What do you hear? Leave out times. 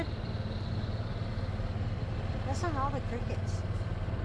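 Golf cart driving along a road, a steady low rumble of the moving cart running throughout.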